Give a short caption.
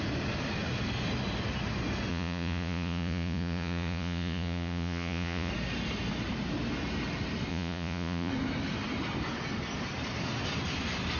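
Double-stack intermodal well cars rolling past on steel wheels, a steady rumble and clatter of wheels on rail.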